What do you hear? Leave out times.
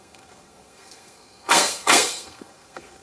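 Ridgid pneumatic pin nailer firing.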